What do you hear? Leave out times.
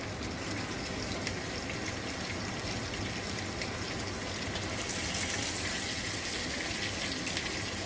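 Chunks of pork sizzling in hot oil in a frying pan: a steady hiss full of fine, constant crackling.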